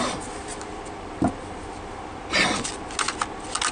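Tarot cards being handled on a cloth-covered table: a soft sliding swish near the start and another about two and a half seconds in, a single knock in between, and a quick run of light clicks near the end as a card is laid down.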